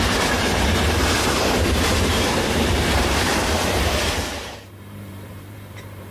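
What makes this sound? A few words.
model train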